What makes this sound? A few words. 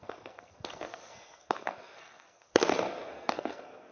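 bangs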